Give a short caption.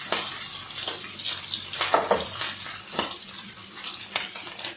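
Sea bream frying in hot oil in a shallow pan.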